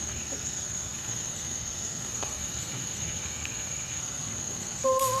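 Steady high-pitched drone of insects over otherwise near silence. About five seconds in, a sharp click and a short, faint pitched call.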